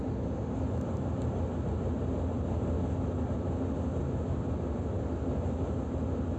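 Running noise heard inside the passenger car of an EG2Tv "Ivolga" electric train in motion: a steady low rumble of wheels on rail with a steady hum over it.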